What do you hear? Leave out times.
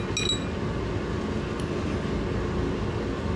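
About nine light clinks of small hard objects, several with a short ringing tone, scattered over a steady low hum.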